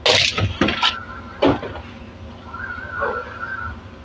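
A sharp plastic crackle about a quarter second in, then a few fainter clicks: a plastic bottle being handled while apple cider vinegar is added to the washer.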